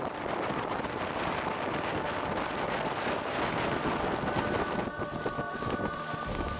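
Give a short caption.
Outboard motor pushing a dugout canoe along at speed, mixed with wind buffeting the microphone and water rushing at the hull.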